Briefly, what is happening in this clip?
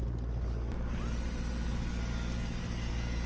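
A fishing boat's engine running steadily at idle, a low even hum.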